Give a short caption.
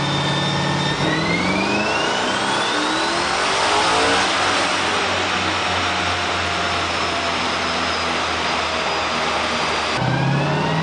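Twin-turbocharged 6.4-litre HEMI V8 of a 2013 Dodge Challenger SRT8 running on a chassis dyno, with a whine that climbs slowly in pitch.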